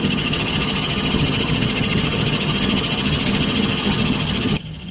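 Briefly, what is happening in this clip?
Static crackle from a Pioneer CT-F950 cassette deck's audio output.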